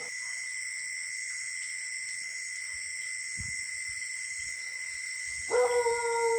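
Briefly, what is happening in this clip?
Dog howling and barking in a run of calls, the first a falling howl.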